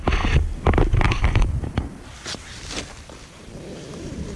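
Camera handling noise: loud low thumps and rubbing on the GoPro's microphone with nylon tent fabric rustling, loudest in the first two seconds and fainter after.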